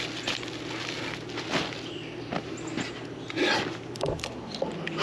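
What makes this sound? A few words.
fabric cover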